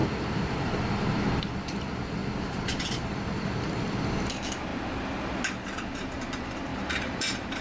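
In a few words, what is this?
running water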